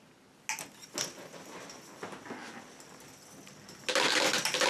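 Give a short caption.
Many plastic K'NEX balls clattering and rattling through a K'NEX ball machine's tracks, all released at once. A few scattered clicks come first.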